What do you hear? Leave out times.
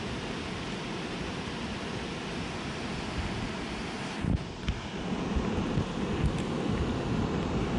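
Steady rushing noise.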